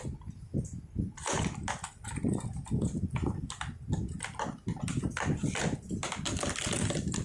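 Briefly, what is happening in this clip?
Plastic markers and pens clicking and clattering against each other and the desk as a handful is gathered up and handled, in an irregular run of small knocks.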